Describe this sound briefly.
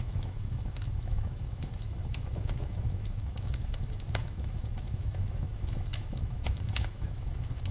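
Wood fire burning in a fireplace, crackling with irregular sharp pops and snaps over a steady low rumble.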